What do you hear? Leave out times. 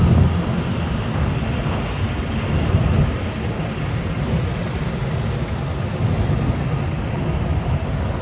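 Wind buffeting the microphone over a steady rumble of street traffic.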